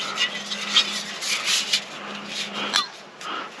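Jetboil's plastic fuel-canister stabilizer being handled and snapped onto a gas canister: light rustling, then one sharp click about three seconds in as it locks into place.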